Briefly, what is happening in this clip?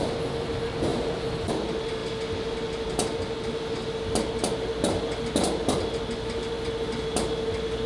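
Seaweed-processing machinery running: vibrating stainless conveyors and feeders carrying dried seaweed flakes, a steady hum with a constant mid-pitched tone. Irregular clicks and knocks run throughout.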